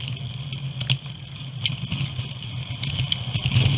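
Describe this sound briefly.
Bicycle ride heard through a GoPro mounted on the bike, played at double speed: scattered clicks and rattles over a steady high-pitched hum and a low rumble.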